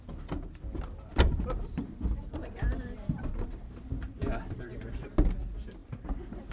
Appleton, WI, USA - Ormsby Stairs and Attic
Walking up the stairs to the Ormsby attic. Notice how dead the space is, on account of all of the wood–you can hardly hear the speakers even though the space was not large.
22 October 2015